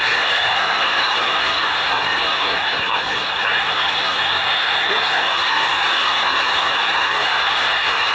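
An AM amateur radio operator's voice on the 80 m band, weak and buried in steady shortwave static, played through a small portable receiver's speaker. Faint high sweeping chirps recur about once a second under the hiss.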